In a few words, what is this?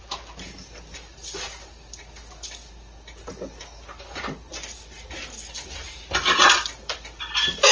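dishes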